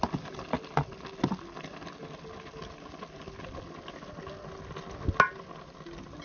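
Wooden spoon tapping and scraping smoked fish out of a plastic container into an aluminium saucepan of tomato sauce, then stirring it in. The taps come several to a second at first, with one louder knock about five and a half seconds in, over a low steady simmer from the pot.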